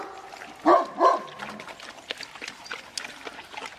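A dog barks three times in the first second and a half. Then comes a steady patter of small clicks and crunches: puppies eating kibble from metal feeding pans.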